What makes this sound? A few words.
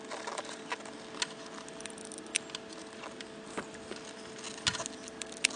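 glue gun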